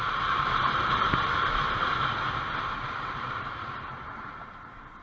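A motorcycle on the move, heard from its onboard camera: a steady rushing noise of wind and road with a faint low engine hum, slowly fading toward the end.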